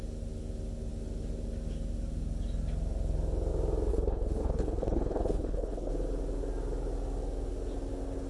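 A low rumble that swells and fades over several seconds, like a vehicle passing at a distance, over a steady low hum, with a few faint high chirps.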